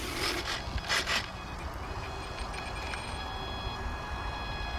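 Electric ducted fans on a 1/20-scale RC Boeing 777-9X airliner running before its maiden flight: two short hissing rushes in the first second and a half, then a steady high whine that sets in about two seconds in and holds, over a low rumble.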